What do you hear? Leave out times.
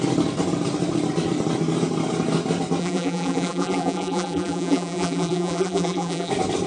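Suzuki 150 V6 two-stroke outboard motor running at idle on its trailer, just after being cranked.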